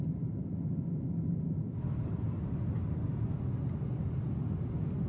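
Steady cabin noise of a Boeing 777-200ER in cruise: a low rumble of engines and airflow. About two seconds in the sound shifts, with more hiss on top.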